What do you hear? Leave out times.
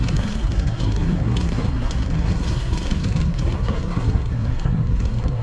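Airbus A320 landing rollout just after touchdown, heard in the cockpit: a loud, steady rumble of engines and wheels on the runway.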